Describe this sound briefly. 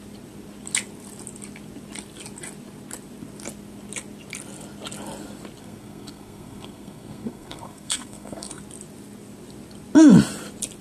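A person chewing a bite of hot dog, with small wet mouth clicks and smacks throughout.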